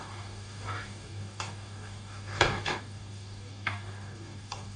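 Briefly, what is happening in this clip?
Knife tapping and clicking against a glass baking dish while a chilled custard-and-biscuit cake is sliced: scattered faint sharp clicks.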